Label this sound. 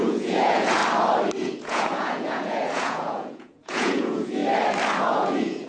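crowd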